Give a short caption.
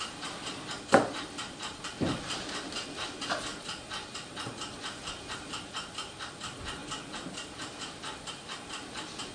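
Light clicks and taps of plastic-sleepered H0 model railway track being handled and worked on.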